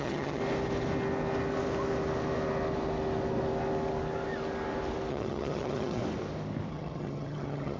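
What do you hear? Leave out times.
Outboard-powered center-console boats running at speed through choppy water: a steady outboard engine drone over hull slap, spray and wind on the microphone.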